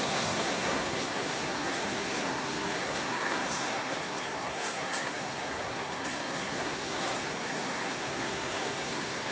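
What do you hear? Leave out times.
Street traffic noise: a historic electric tram rolling away along its street rails, with cars and a refuse truck running close by.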